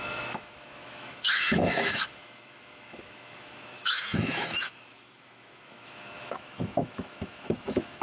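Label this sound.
power drill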